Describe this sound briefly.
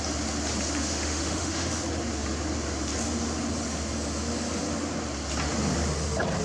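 Pindad Excava 200 excavator's Deutz four-stroke direct-injection diesel engine running steadily under working load while the boom and bucket dig through brush.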